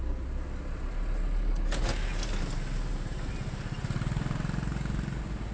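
Low, steady vehicle rumble heard from inside a moving car's cabin on a rough dirt road, with a short sharp knock about two seconds in and the rumble swelling a little for a few seconds after it.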